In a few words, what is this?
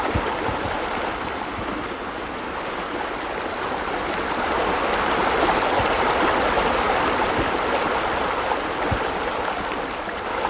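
water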